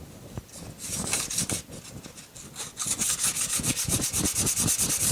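Fine wet-and-dry sandpaper rubbed by hand along a primed bicycle rim (wet sanding the primer), starting with scattered strokes. About three seconds in it settles into a fast, even back-and-forth of about six strokes a second.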